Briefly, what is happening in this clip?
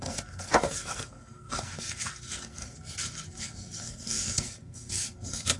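Scored cardstock being folded by hand along its score lines, with irregular paper rubbing and creasing and scattered small clicks.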